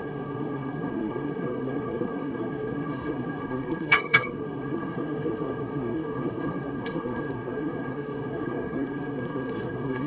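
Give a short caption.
Steady background hum with occasional light clicks and clinks of chopsticks on ceramic tableware.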